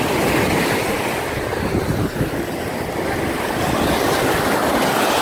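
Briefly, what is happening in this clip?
Ocean surf washing up on a beach, with wind buffeting a phone's microphone.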